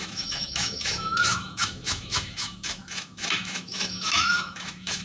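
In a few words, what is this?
brushing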